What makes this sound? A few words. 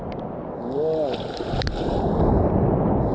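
ocean surf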